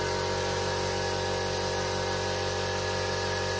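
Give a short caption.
Elephant 2 HP oil-lubricated piston air compressor with a 50-litre tank running steadily on its first start, electric motor and pump going evenly without a break.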